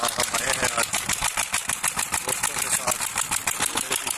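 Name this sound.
engine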